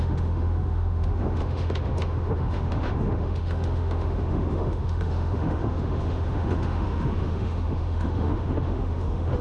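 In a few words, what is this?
boat engine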